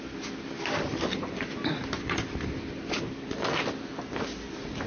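Large paper poster being handled and folded, with scattered crackles and rustles of the paper, the loudest a little after two seconds and again near four seconds in.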